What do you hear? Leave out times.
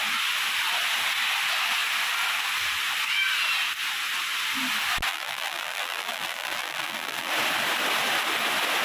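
Rain falling steadily, a continuous hiss of water.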